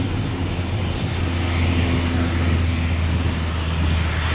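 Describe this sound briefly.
Airbus A340-300's four CFM56-5C turbofans running at taxi power: a steady jet whine and rumble.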